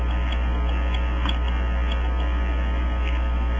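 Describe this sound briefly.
Steady low electrical mains hum, with a few faint clicks scattered through it.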